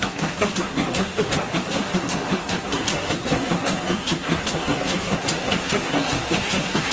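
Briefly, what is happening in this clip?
GWR 4200 Class 2-8-0T steam tank locomotive working hard up a steep gradient, its exhaust beats coming in a fast, even rhythm over wheel and rail noise, heard close up from the coach behind it.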